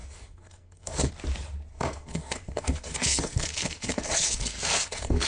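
A taped cardboard shipping case being torn open: packing tape ripping, cardboard flaps scraping, and crumpled packing paper rustling and crinkling as it is handled, in irregular bursts that grow busier in the second half.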